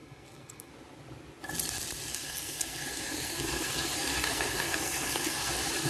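Chopped red onion frying in olive oil in a stainless steel pot: a steady sizzle that starts suddenly about two seconds in.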